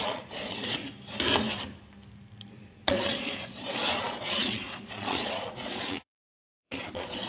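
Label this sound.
spoon stirring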